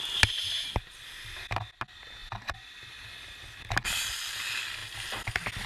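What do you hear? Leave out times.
Fire hose spraying foam-water onto a burning car's magnesium parts, giving a steady loud hiss.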